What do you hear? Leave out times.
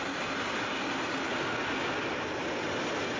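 Long freight train of container wagons passing close by at steady speed, a continuous rumble of wheels running on the rails.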